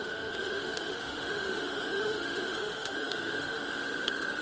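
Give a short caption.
Euro Rapido 110 motorcycle running at cruising speed on a wet road.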